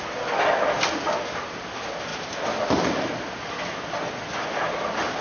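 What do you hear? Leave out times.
Bowling-alley din: people chatting, balls rolling and pins clattering on the lanes.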